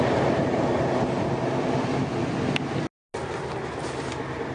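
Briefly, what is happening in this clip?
NS 2200-class diesel locomotive 2278 running steadily as it hauls a train of vintage carriages slowly past, with a held engine hum.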